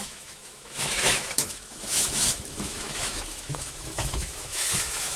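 Rustling, shuffling and a few light knocks as someone climbs into a tractor cab, with the engine not yet running.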